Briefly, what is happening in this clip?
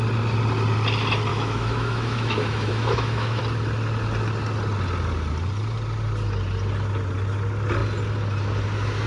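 Dump truck's diesel engine running steadily while the hydraulic hoist raises the bed and the load of rocks and soil slides out, with rocks clattering down.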